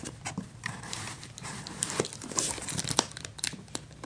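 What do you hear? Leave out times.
A cardboard retail box being opened by hand: the seal and tape along its edge tearing and scissors cutting along the seam, with irregular scratching and crinkling as the box is worked.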